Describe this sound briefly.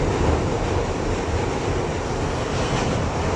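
Inside a New York City subway car on the 1 line, running through the tunnel: a steady, loud rumble of wheels on rails and traction motors, with scattered clicks of the wheels over rail joints.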